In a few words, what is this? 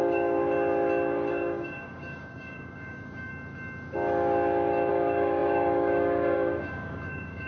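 train horn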